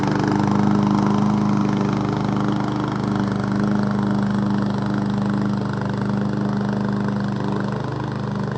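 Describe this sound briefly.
Kohler Command Pro gasoline engine of a remote-control slope mower running steadily under load as it climbs a steep slope.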